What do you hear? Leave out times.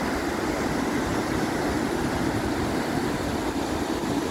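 Štrbački buk waterfall on the Una river: white water pouring over the cascades and through the rapids in a steady, loud rush.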